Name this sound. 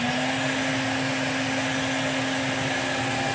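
CNC router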